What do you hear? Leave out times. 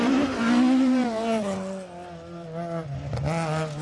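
Rally car engines revving hard past the microphone. The pitch climbs and drops again and again as the drivers change gear and lift off through the bends.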